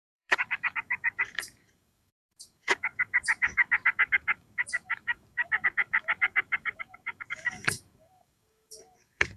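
Ants stridulating, picked up by a lavalier microphone held right at the soil: four bursts of fast, even chirping pulses, about nine a second. A sharp knock of the microphone being handled comes near the end.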